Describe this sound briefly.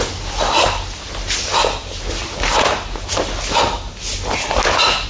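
A barefoot karateka performing a kata: feet stepping and sliding on a sports-hall floor, with the cotton uniform snapping on each technique.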